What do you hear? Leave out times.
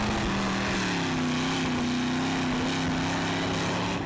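Lifted mud truck's engine revving hard as it charges through the mud.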